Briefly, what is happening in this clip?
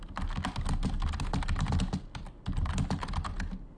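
Typing on a computer keyboard.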